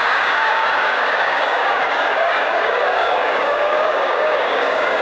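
Large audience laughing, a steady wash of many voices that holds at one level throughout.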